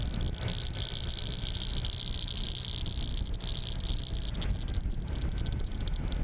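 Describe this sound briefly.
Steady wind noise and engine noise from a moving maxi-scooter, as picked up by a suction-mounted action camera whose microphone is taped over. A strange clicking from the tape runs through it.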